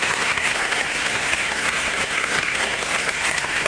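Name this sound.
crowd applause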